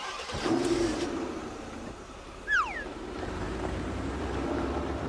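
A thump, then a Mercedes sedan's engine starting and settling into a low, steady running hum. A short falling whistle-like chirp sounds about halfway through.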